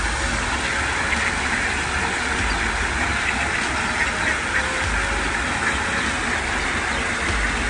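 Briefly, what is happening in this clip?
Ducks quacking now and then over the steady rush of water running across a small weir.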